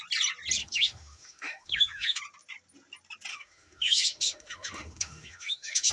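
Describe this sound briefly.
A flock of budgerigars chirping and chattering in bursts.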